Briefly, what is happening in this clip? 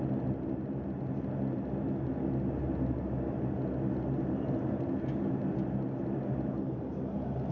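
Jet airliner's engines running steadily, heard inside the passenger cabin: a constant hum of several low tones over a rumble as the plane rolls slowly onto the runway.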